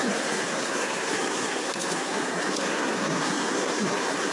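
River water rushing steadily over and around rocks, a constant even wash.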